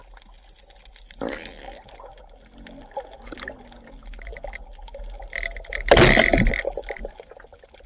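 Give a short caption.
Underwater water noise around the camera: low sloshing and bubbling, broken by a few short gurgles.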